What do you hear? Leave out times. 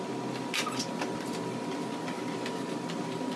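Long-handled scrub brush working a wet stone-tiled floor, its bristles scrubbing back and forth over a steady hum.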